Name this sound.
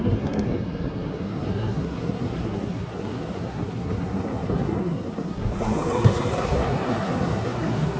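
sea waves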